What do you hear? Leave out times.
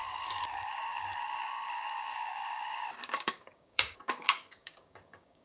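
A wire whisk clattering against a glass bowl in quick bursts as it beats stiff butter.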